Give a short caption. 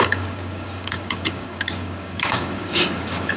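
Computer keyboard and mouse clicks: about a dozen irregular sharp clicks and taps.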